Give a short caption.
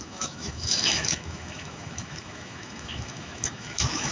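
Small fire of dry grass and a green leaf crackling faintly.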